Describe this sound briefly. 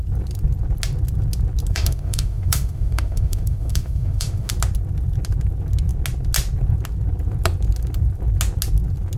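Wood fire crackling: irregular sharp pops and snaps over a steady low rumble of burning logs.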